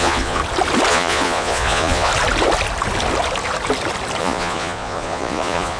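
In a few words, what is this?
stream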